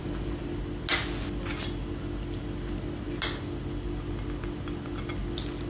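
Metal spoon clinking against a glass bowl as sauce is spooned out: a sharp clink about half a second in, a second softer one a couple of seconds later, and a few faint ticks after that.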